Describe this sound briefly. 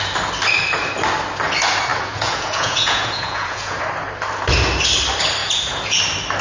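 Table tennis balls ticking sharply off bats and tables in quick, irregular succession.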